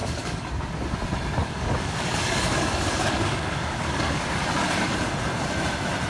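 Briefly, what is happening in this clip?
Freight train of covered hopper wagons and open wagons rolling past close by: a steady, continuous noise of steel wheels running on the rails.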